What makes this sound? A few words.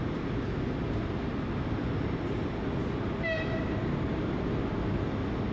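train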